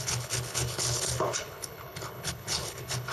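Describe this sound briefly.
A kitchen knife pares the rind off a whole pineapple in runs of quick rasping, scraping strokes through the tough skin.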